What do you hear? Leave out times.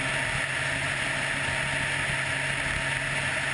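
Steady drone of an aircraft in flight: a constant engine hum under a loud rush of air noise, with no change in pitch.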